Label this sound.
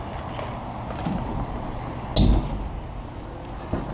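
BMX bike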